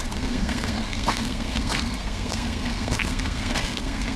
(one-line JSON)
{"title": "gravel path, Shugakuin Imperial Villa, Kyoto - walking", "date": "2014-11-01 15:53:00", "description": "near water canal\nrhythm of steps", "latitude": "35.05", "longitude": "135.80", "altitude": "129", "timezone": "Asia/Tokyo"}